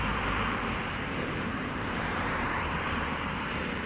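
British Airways Airbus A380's four Rolls-Royce Trent 900 turbofans running steadily as the airliner passes low with its landing gear down, a broad jet rush that fades slightly toward the end.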